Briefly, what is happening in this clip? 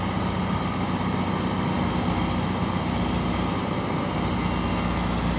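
CAT 955 track loader's diesel engine running steadily, with a deep low rumble that swells and fades a few times.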